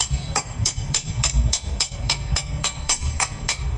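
Repeated sharp metal-on-metal knocks, about four a second, from a hand-held metal tool tapping a new 608 ball bearing into its seat in a mixer grinder's motor end housing, driving the replacement bearing home.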